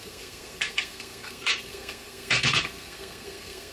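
A few light clicks and knocks from makeup tools being handled: two soft ticks about a second in, a sharper click just after, then a quick run of three louder knocks past halfway.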